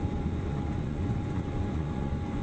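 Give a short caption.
Boeing 777-200ER turbofan engines at takeoff thrust, heard from inside the cabin: a steady, loud roar over runway rumble, with several steady whining tones, through the takeoff roll and lift-off.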